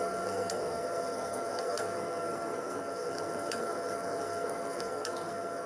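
Five sharp clicks about a second and a half apart as the push buttons on a homemade microcontroller aquarium controller are pressed, over a faint steady hiss with a thin high hum.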